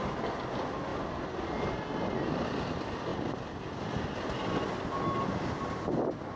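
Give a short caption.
Wind rushing over a bike-mounted camera's microphone while riding, mixed with tyre noise on wet pavement and city traffic.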